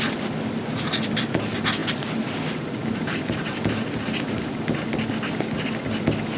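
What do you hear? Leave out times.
Handwriting: faint, irregular scratchy strokes of a pen or marker being written with.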